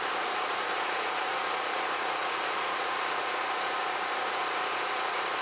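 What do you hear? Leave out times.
Portable generator running steadily, a loud continuous engine drone with a faint steady whine in it.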